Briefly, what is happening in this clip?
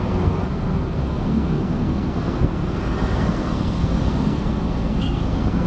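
125cc Yamaha motorcycle riding through city traffic: its small engine running steadily under a constant low rumble of wind and road noise on the action camera's microphone, with the sound of surrounding cars and motorbikes.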